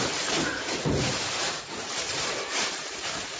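Clear plastic wrapping rustling and crinkling as a laptop is slid out of it, with one dull thump about a second in.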